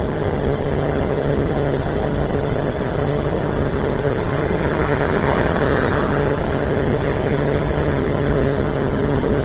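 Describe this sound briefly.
Vespa scooter engine idling steadily while stationary, with the low rumble of surrounding car traffic.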